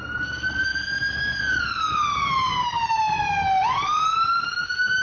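Police car siren wailing: a slow fall in pitch, then a quick rise back up about three and a half seconds in, over a low vehicle rumble. It starts and stops abruptly.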